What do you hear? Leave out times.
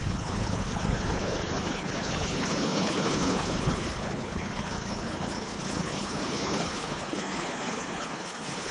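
Small waves washing up onto a sandy beach, with wind on the microphone.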